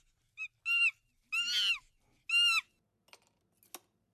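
A run of about five high-pitched squealing animal calls, each rising then falling in pitch, the middle one longer. Near the end come a few sharp clicks, the loudest from a capsule coffee machine's button being pressed.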